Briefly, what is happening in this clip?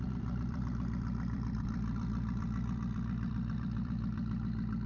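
Ford Shelby GT350's 5.2-litre flat-plane-crank V8 starting on the push button and settling into a steady idle.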